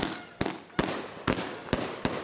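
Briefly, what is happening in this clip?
Camel Toe consumer firework cake firing a long series of aerial shots that burst into crackling stars.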